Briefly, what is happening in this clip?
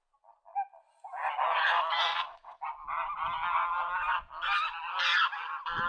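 Ducks quacking in runs of rapid, rough calls.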